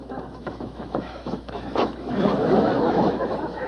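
Scuffling and rustling with several short knocks, and indistinct vocal sounds midway as a man is hauled out.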